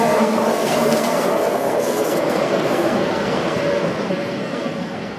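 Rail running noise of trains on the move, as an ICE passes alongside: a steady noise with a faint hum, fading out near the end.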